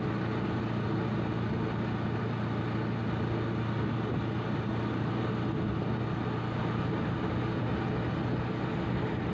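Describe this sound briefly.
Engine of a moving road vehicle running at a steady speed, with an even pitch, over road and wind noise.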